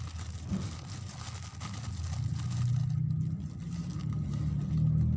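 A motor engine running steadily nearby, growing louder over the last few seconds. Beneath it, a spoon scrapes and a plastic bag rustles faintly as urea is scooped from the bag.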